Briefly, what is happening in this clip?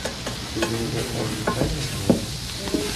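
Food sizzling on a flat-top griddle, a steady hiss, with frequent scraping clicks of a spatula working the food.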